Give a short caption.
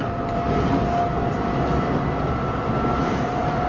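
Nankai 6000 series electric train running, heard from its leading motor car.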